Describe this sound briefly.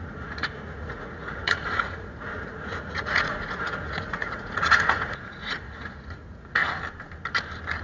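Ball hockey play on an asphalt rink: sticks scraping across the pavement, with scattered sharp knocks of stick on ball and against the net and boards.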